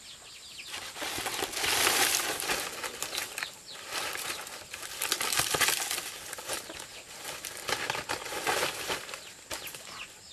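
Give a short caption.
Large green fan-palm leaves rustling and swishing in repeated bursts as they are handled and laid onto a bamboo roof frame for thatching.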